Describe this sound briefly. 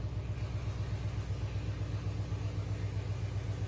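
Ram 1500's 5.7-litre Hemi V8, just started and idling through a catless exhaust with the electric cutout closed, so the exhaust runs through a QTP screamer muffler.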